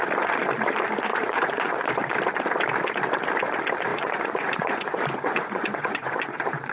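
Audience applauding, many hands clapping together; the clapping thins out at the end.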